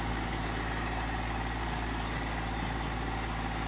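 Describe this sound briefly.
Massey Ferguson GC1710 compact tractor's diesel engine running steadily.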